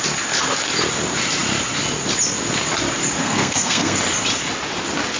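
Hummingbirds at a feeder giving many short, very high chip and squeak calls, scattered irregularly, over a thin steady high whine.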